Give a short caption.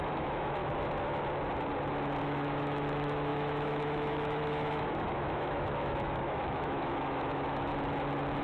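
A vehicle's engine running under way, heard through loud wind and road noise on the camera's microphone.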